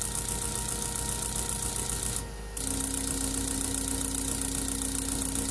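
Fuel injector test bench running Arctic Cat ZR 600 injectors during a spray pattern test: the injectors fire in a rapid, even ticking over the bench's steady hum. The sound breaks briefly about two and a half seconds in and again near the end, and a second steady tone joins between the breaks.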